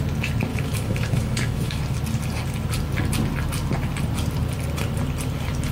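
Dog eating sticky rice off a paper plate: faint, irregular smacks and clicks of its mouth as it licks and chews, several a second.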